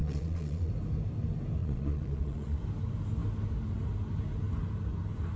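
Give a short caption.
Small diesel locomotive's engine running close by, a steady low drone.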